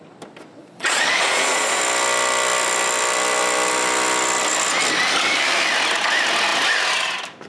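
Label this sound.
drill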